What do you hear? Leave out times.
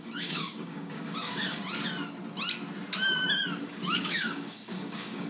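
A squeaky dog toy being squeezed over and over in a puppy's jaws.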